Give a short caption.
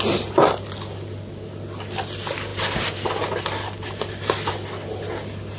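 Scattered small clicks, taps and scrapes as a plastic camera body is handled and a small metal pick prods at corroded batteries stuck in its vinegar-soaked battery compartment, over a steady low hum.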